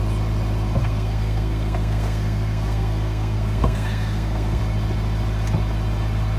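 Vehicle engine running steadily, a low even hum, with a few faint clicks.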